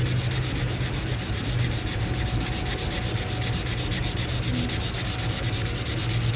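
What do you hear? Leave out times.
Charcoal scratching and rubbing on drawing paper in quick, continuous back-and-forth shading strokes.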